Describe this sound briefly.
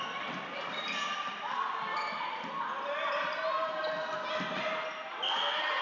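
Floorball players' indistinct calls and shouts in a large sports hall, mixed with scattered clacks of sticks and the plastic ball and footfalls on the court floor.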